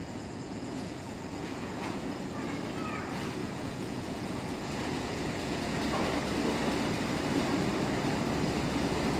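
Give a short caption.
Khyber Mail passenger train pulling into the station.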